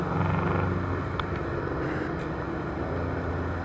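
Steady low hum of a vehicle engine running, with street noise.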